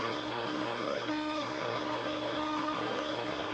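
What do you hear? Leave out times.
A small electric motor running steadily with a constant hum. A few brief clicks or knocks.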